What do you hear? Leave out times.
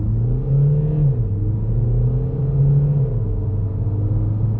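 Škoda Karoq 2.0 TDI four-cylinder diesel accelerating hard, heard from inside the cabin.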